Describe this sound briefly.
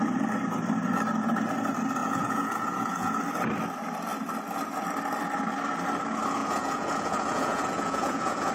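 InSinkErator food waste disposer running steadily as it grinds food scraps and water into a slurry.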